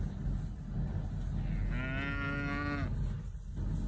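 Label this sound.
cow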